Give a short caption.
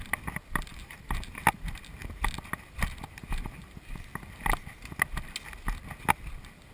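Footsteps on a muddy trail and the swish of grass and brush against legs and gear as a person walks through overgrown vegetation, with irregular small clicks and knocks.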